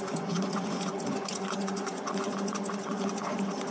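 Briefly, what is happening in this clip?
Close-up wet chewing and lip-smacking of food eaten by hand, with many small clicks of fingers picking at a metal tray, over a steady machine hum.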